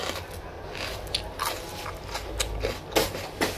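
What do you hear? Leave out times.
Close-up eating sounds: a person chewing and biting pieces of dragon fruit and a crisp green vegetable, with many small irregular crunches and clicks.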